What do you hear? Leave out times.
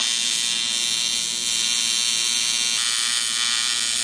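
A steady hum.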